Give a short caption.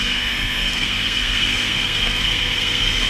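Can-Am Renegade 570 ATV's V-twin engine being ridden.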